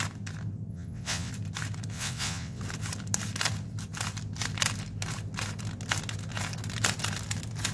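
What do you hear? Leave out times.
3x3 plastic Rubik's cube having its layers turned by hand, a fast run of clicks and clacks.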